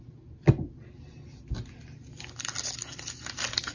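A single thump, then from about halfway through the foil wrapper of a Topps baseball card pack crinkling and crackling as it is torn open.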